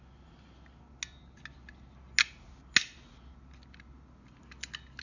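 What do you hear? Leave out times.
A newly cut bit key being worked in an antique Sargent mortise lock: scattered sharp metallic clicks and clacks as the key goes in, catches and turns against the lock's parts.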